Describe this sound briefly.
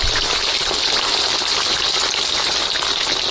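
Food frying in hot oil: a steady, dense crackling sizzle.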